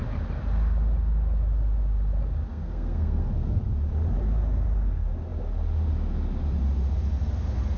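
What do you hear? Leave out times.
Loud, steady rumble of a moving vehicle, with wind on the microphone.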